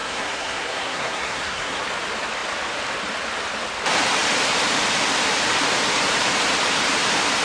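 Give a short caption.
A small woodland brook running over rocks and small cascades: a steady rush of water that changes in tone at several cuts.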